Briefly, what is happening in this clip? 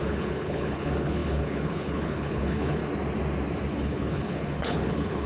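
Steady low hum and rush of an indoor shooting range's ventilation.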